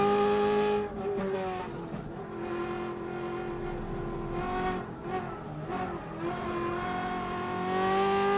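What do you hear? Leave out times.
Ferrari V8 engine of a Subaru Impreza rally car at full race effort, heard from a camera mounted on the car. The engine note climbs and falls with the throttle and drops sharply several times.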